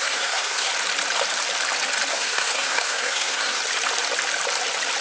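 Small waterfall spilling over stones into a pond: a steady splashing trickle of water.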